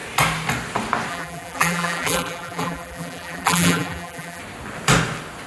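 Handling noise from a diamond core drill motor's spindle as its anti-friction ring is worked by hand: about six sharp metal clicks and clinks at uneven intervals, the loudest a little past the middle.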